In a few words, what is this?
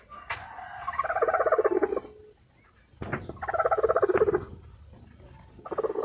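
hen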